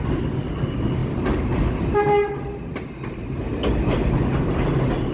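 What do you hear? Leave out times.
A New York City Subway R160 train, not in service, running through an elevated station without stopping.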